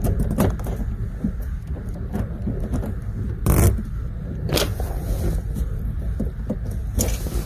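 Channel-lock pliers being worked off the gear shift boot's clamp: faint metal clicks and handling scrapes, with a louder scrape about three and a half seconds in and a sharp click about a second later.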